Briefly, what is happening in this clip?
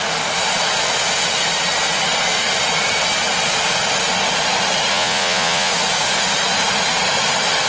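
Shorts 360's Pratt & Whitney PT6A-65R turboprop engines running steadily just after start, stabilised at ground idle: a constant turbine whine with many high tones over a rushing noise.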